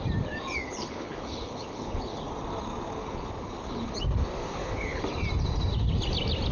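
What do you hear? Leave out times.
Small songbirds singing in runs of rapid high trills, with irregular low rumbling thumps of wind buffeting the microphone.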